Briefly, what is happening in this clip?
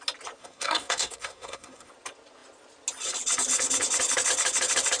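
Chisel blade rubbed back and forth by hand on 120-grit sandpaper fixed to a wooden block: a dry, rasping scrape made of quick strokes, in long runs with a few short pauses.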